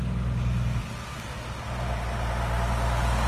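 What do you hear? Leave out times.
Heavy diesel trucks driving past in a run of short clips cut together: engines running with a deep drone and tyre noise, each pass swelling and fading, with abrupt changes between clips.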